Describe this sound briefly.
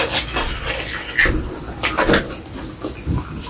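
Close-miked chewing: irregular crisp crunches and wet mouth sounds from eating raw baby corn.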